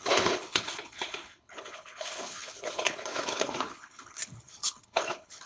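Soft, uneven rustling and scraping of a fabric blanket being shifted about, with no meowing.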